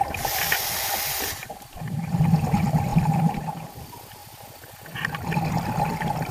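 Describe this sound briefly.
Scuba diver breathing through a regulator underwater.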